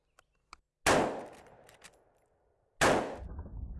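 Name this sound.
gunshot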